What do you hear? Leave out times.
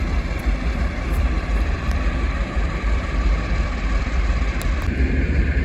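Steady low rumble of railway station background noise, with no train passing.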